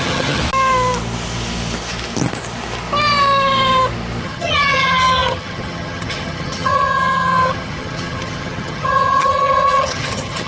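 Calico street cat meowing about six times, short calls each under a second that dip in pitch at the end, a second or two apart. A steady low hum runs underneath.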